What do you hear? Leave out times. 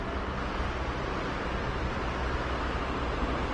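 Steady rumble and hiss of an underground metro station platform, with a low steady hum underneath.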